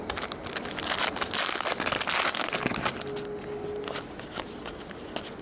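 Crinkling and tearing of a trading card pack's wrapper as it is ripped open, densest from about a half to two and a half seconds in, then lighter crackles and clicks as the cards are handled.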